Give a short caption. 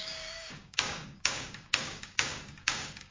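Hand woodworking on wooden kayak frame parts: runs of quick saw strokes cutting wood, with short pauses between them and longer stretches of steady cutting and rubbing.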